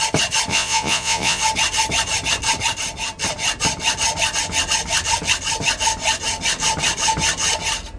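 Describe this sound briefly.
Hacksaw cutting a slot into a cast-alloy VCR head drum held in a vise: quick, even back-and-forth strokes with a steady ringing note under them.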